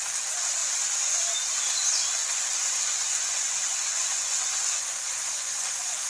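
Steady rain sound: an even wash of noise that holds the same level throughout, with no breaks or distinct drops.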